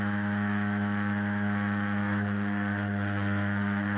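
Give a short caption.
Radio-controlled model airplane's motor and propeller running at steady high throttle, heard from a camera riding on the plane.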